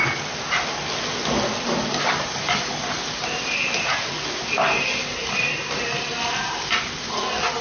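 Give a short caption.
Chopped onion, capsicum and spring onion stir-fried in sauce in a nonstick frying pan: steady sizzling under the repeated scrape and clack of a slotted spoon against the pan.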